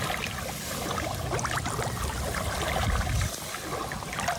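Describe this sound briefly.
Water sloshing and trickling over a steady low rumble, with a few scattered knocks.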